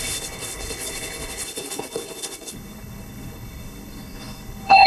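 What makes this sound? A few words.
doorbell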